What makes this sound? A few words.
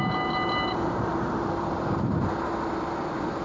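crossing bell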